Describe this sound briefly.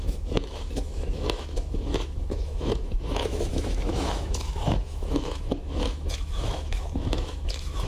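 Close-up crunching and chewing of crushed ice coated in matcha powder, a dense run of crisp, irregular crackling bites, over a steady low hum.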